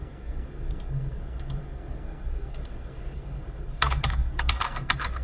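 Typing on a computer keyboard: a quick run of keystrokes starting about four seconds in, entering a file name. Before it come a few faint single clicks.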